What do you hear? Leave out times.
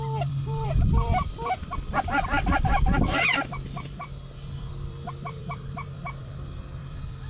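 Snow geese calling.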